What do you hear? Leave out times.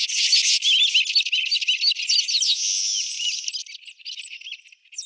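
Small birds chirping and twittering in a dense, busy chorus of high, quick calls.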